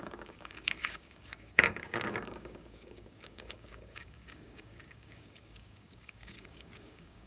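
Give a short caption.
Sticky glossy slime being handled by hand.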